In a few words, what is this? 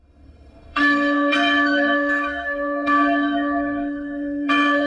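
church bell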